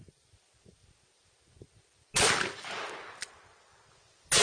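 Two gunshots from a .357 Magnum revolver, about two seconds apart: the first about halfway in and the second near the end, each followed by an echo that dies away over about a second.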